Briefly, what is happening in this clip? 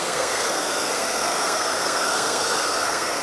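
Handheld hair dryer blowing steadily, drying a freshly painted sealing coat on a wooden box. Its pitch and loudness shift a little as it is moved over the surface.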